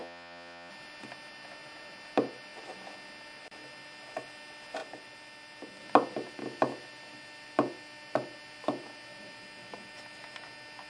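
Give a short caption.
A small toy figure tapped and set down on a hard surface as it is walked along by hand: about a dozen short, irregular knocks.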